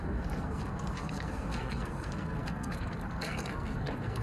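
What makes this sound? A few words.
water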